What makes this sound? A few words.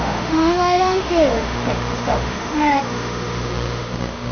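voices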